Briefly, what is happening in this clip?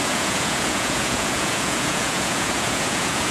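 Whitewater of the Hinterrhein rushing over boulders in a mountain gorge.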